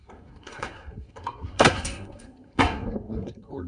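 The door of a homemade livestock hauler built from a water tote being shut: two loud bangs about a second apart, the first with a brief ringing after it.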